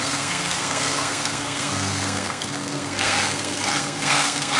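Semolina-topped bread slice frying in butter in a nonstick pan, a steady sizzle, with a wooden spatula pressing on the slice in the second half.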